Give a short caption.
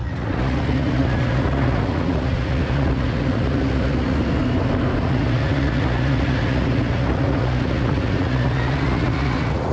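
Cummins diesel engine of a speed boat running, in several stretches.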